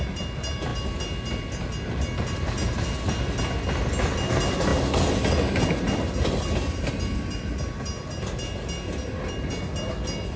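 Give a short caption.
Freight train of tank cars, a covered hopper and flatcars rolling past: a steady rumble of steel wheels on rail, with a few faint steady high tones above it.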